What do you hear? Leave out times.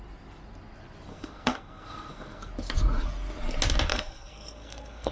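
Small plastic and metal accessories (a USB-C adapter and charging cable) clicking as they are handled.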